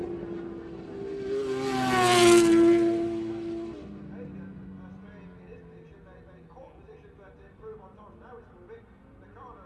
Castle Donington, UK - British Motorcycle Grand Prix 2003 ... moto grandprix ...
British Motorcycle Grand Prix 2003 ... Qualifying part one ... 990s and two strokes ... one point stereo mic to minidisk ...